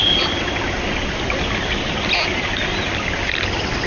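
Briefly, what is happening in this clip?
High-pitched bird calls over a steady background hiss.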